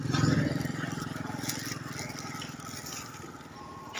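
Motorcycle engine running with an even pulsing note, loudest at the start and fading steadily over the few seconds.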